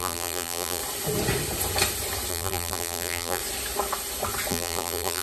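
A lemon squeezed by hand over a small strainer, its juice trickling and dripping into a bowl in small irregular ticks, over a faint steady sizzle of pork frying in oil.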